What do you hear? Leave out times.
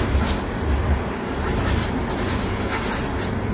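Stick of charcoal scratching and rubbing over drawing paper in short shading strokes.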